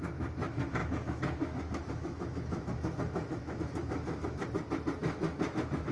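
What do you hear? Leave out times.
Kobelco crawler excavator's diesel engine running steadily under load while its crusher bucket breaks stone, with a dense, continuous clatter and crunch of rock being crushed and falling out.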